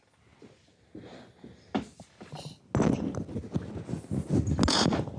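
Microphone handling noise: rustling, bumps and knocks close on the mic, with one loud sharp knock about five seconds in.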